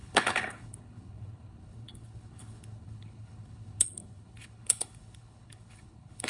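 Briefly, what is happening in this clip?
Irregular sharp metallic clicks, clinks and short scrapes as a rear brake caliper bracket and its stainless pad clips are handled and pressed into place.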